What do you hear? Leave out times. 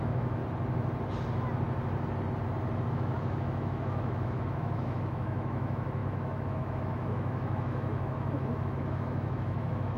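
Fire engine's engine running steadily at high revs to drive its pump, making a low, even drone while the hoses are charged.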